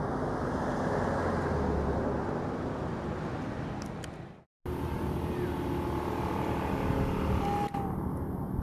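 Steady outdoor background noise that swells and fades, cutting out completely for a moment about four seconds in, with a faint short whine near the end.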